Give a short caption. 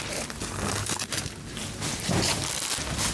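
A plastic-wrapped bag of insulation dragged across the floor, its packaging crinkling and scraping in irregular bursts.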